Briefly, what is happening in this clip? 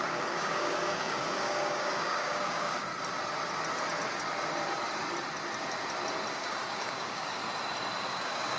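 Tractor engines running as a line of tractors drives past.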